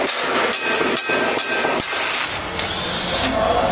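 A hammer striking metal in sharp, separate blows about two a second. From about two and a half seconds in, a cordless drill whirs as it drives a screw into a cast brass part, louder near the end.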